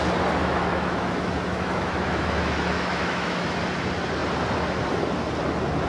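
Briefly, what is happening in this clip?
Sea waves washing against a concrete pier.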